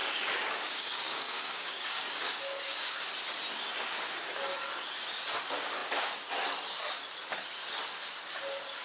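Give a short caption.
Several radio-controlled 2WD short-course trucks racing on a dirt track: a steady high hiss of motors and tyres, with short high whines as the trucks accelerate past.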